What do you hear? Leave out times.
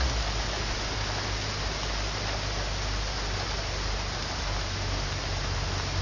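Steady rain of a sudden shower falling on dense leafy shrubs and trees, an even hiss of many drops.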